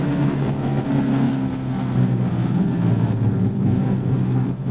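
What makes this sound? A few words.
aircraft engine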